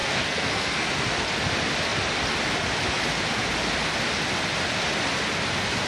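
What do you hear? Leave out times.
Heavy rain falling in a steady, unbroken hiss.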